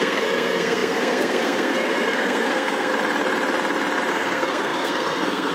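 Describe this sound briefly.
Walk-behind power tiller's single-cylinder diesel engine running steadily under load, with a knocking beat, as it puddles a flooded paddy field.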